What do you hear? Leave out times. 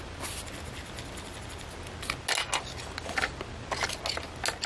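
Hands working with paper journal signatures, a pencil and clothespins: scattered sharp clicks, taps and short rustles of paper, in a few clusters over a steady low hum.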